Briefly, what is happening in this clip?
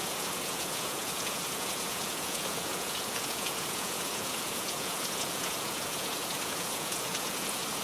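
Steady rain: an even hiss with faint pattering of drops.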